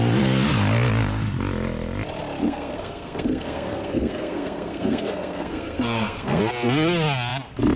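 KTM enduro dirt bike engines running hard on a steep rocky climb. Around five and a half seconds in, the revs swing rapidly up and down in quick blips, then cut out for a moment before the running picks up again.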